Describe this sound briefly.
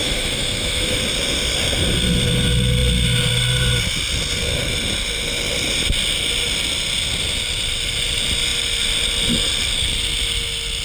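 Zipline trolley pulley whirring along the steel cable.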